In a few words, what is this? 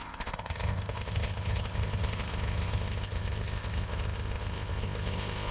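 tractor engine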